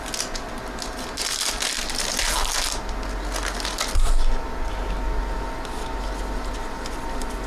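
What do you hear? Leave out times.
A foil trading-card pack wrapper being torn open and crinkled.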